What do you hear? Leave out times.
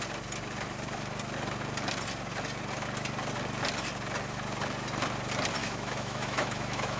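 Kubota RJN55 walk-behind reaper binder running steadily while it cuts and ties rice at its low reaping speed: a small engine hum under a busy mechanical rattle with frequent small knocks.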